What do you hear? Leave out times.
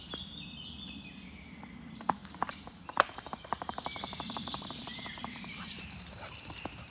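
Songbirds singing and calling in woodland.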